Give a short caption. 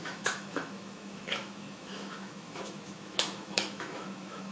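Scattered faint clicks and taps at irregular intervals from a person signing in Brazilian Sign Language without voice: hands striking each other and the body, and mouth clicks from the mouthing, over a faint steady hum.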